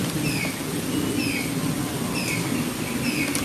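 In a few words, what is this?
bird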